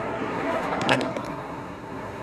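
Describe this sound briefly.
Skateboard wheels rolling on rough asphalt, with several sharp clacks of the board against the road along the way.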